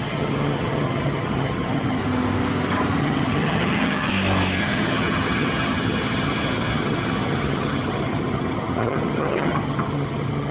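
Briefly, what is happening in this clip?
Komatsu PC228 hydraulic excavator working: a steady engine hum that swells under load several times as the boom and bucket move.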